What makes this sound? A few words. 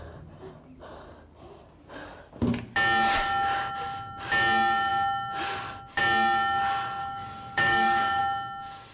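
bell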